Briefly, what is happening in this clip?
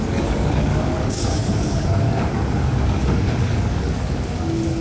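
Street traffic rumble as a New Flyer XT40 electric trolleybus pulls past and away.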